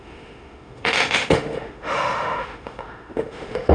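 Metal finger rings being taken off and set down, with light clinks and a rustle of handling, then a single dull thump near the end.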